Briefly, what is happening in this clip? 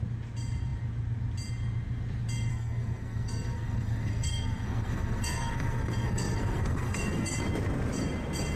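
A miniature park train's locomotive approaching and pulling in.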